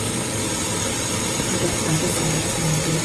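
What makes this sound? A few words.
hiss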